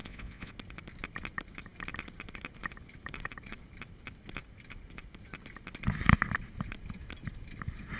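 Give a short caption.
Trotting horse pulling a jog cart over a gravel road: a steady clatter of hooves, wheels and rattling cart frame and harness.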